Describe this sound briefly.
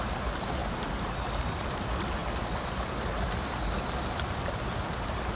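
Steady rush of running water from a rainforest river or waterfall, with thin high-pitched insect calls held steadily above it.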